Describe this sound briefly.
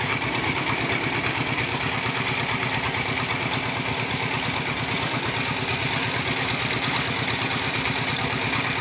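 A small engine idling steadily close by, with an even rapid pulse.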